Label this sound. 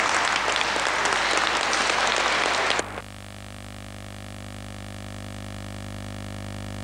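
applause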